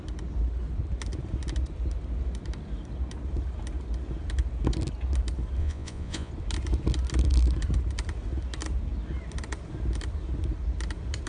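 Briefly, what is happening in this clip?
Bicycle rolling over city asphalt: irregular mechanical clicking and rattling from the bike, over a steady low rumble of wind on the microphone.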